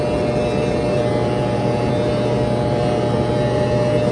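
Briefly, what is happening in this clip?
Corded electric hair clippers running with a steady hum while cutting hair.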